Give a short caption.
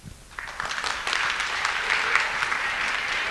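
Audience applauding.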